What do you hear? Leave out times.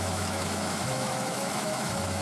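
Daihatsu Tanto L375S's three-cylinder kei-car engine idling steadily while refrigerant is charged into its air-conditioning system.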